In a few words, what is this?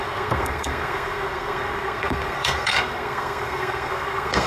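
hand tools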